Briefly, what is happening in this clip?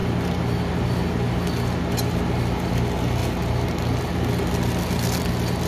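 Steady hum of a rolled-ice-cream cold plate's refrigeration compressor, with scattered light crinkles and taps as plastic snack wrappers and cardboard boxes are handled.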